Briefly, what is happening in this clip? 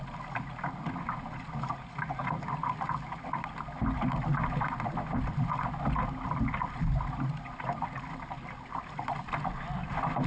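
Paddle strokes splashing and water rushing along the hull of a six-person outrigger canoe under way, heard from on board, with a couple of sharp knocks.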